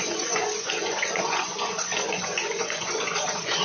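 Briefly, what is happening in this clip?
Chana dal vadas deep-frying in hot oil in a kadai: a steady, quiet sizzle with fine crackling as moisture boils out of the batter.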